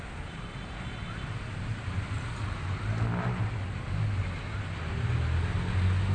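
Street traffic with slow-moving pickup trucks passing close, their engines running with a low hum that grows louder toward the end.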